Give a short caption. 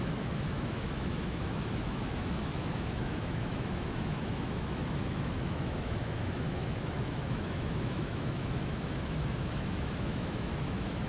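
Dudhsagar Falls in heavy flow: a steady, even rush of falling water.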